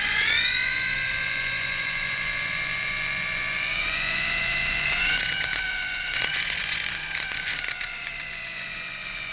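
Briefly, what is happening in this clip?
R/C helicopter's motor and rotor heard close up from on board.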